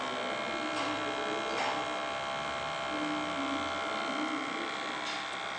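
A steady electrical hum and thin whine, with a few faint clicks.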